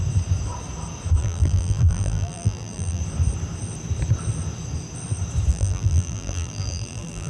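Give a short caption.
Chorus of night insects trilling steadily at a high pitch, with irregular low thumps underneath.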